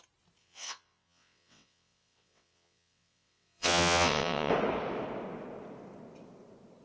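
A single very loud blast about three and a half seconds in, followed by a long rolling echo that fades away over about four seconds: an exploding target (Tannerite) set off by a rifle shot. A few faint clicks come before it.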